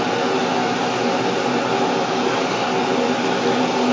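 Steady whirring noise of a room fan with the air conditioning running, with a constant low hum under it.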